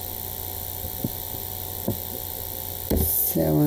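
Steady electrical mains hum from the recording setup, broken by a few sharp computer-mouse clicks, the loudest about two and a half seconds in.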